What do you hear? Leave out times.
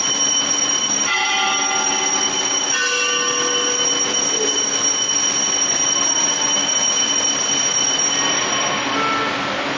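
Altar bells ringing for the elevation of the consecrated host.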